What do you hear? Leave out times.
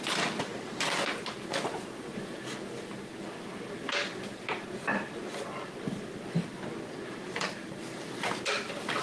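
Brown paper bag crinkling and rustling in short, sharp bursts as kittens pounce on and wriggle about in it, in three clusters.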